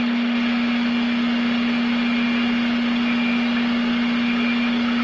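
Room tone: a steady low hum over a faint even hiss, with no other sound.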